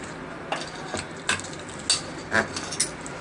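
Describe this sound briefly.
A hand squishing and kneading thick bajji batter in a stainless steel bowl.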